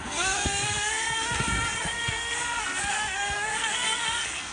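Nitro RC truggy's small glow-fuel engine running at high revs, its pitch rising and dipping with the throttle as the truck speeds across gravel.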